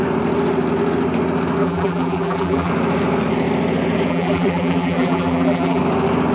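1982 Lawn-Boy self-propelled mower's two-stroke engine running steadily.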